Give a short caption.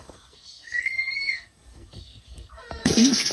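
A young child's high-pitched wordless vocalising.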